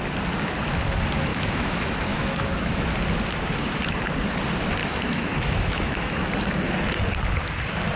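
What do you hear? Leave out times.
Wind blowing on the microphone with a steady low noise, and scattered raindrops ticking on the camera at irregular moments.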